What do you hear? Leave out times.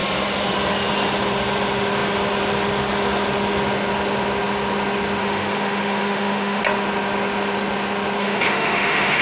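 GR-7 experimental turbojet being spun up by its twin electric starter motors under the control of its ECU. Two sharp clicks come first.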